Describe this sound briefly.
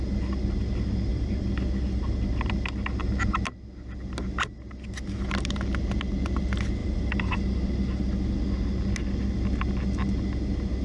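Cabin noise inside a Boeing 757-200 on the ground: a steady low rumble from the idling Rolls-Royce RB211 engines, with a steady hum and a faint high whine. A cluster of clicks and knocks.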